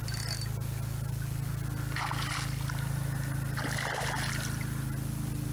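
A hooked trout thrashing and splashing at the water's surface in two short bursts, about two and a half seconds in and again about four seconds in, over a steady low hum.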